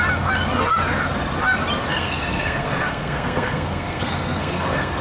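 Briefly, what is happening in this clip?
Geese honking repeatedly over a steady low hum.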